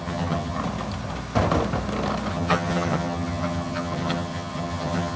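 Rear-loader garbage truck's engine idling with a steady hum, while plastic wheeled carts are tipped and knocked against the hopper's edge, giving sharp bangs about a second in and, loudest, nearly two and a half seconds in.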